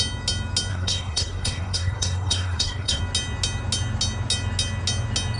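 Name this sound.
crossing bell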